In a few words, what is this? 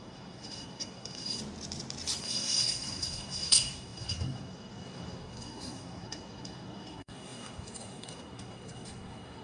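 gun parts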